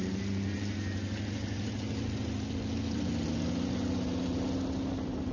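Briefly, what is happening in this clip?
Sand rail's engine running hard on the dunes, heard from on board with wind rushing past.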